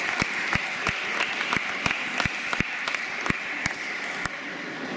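Audience applauding, with one close clapper's sharp claps at about three a second standing out; these stop near the end as the applause thins.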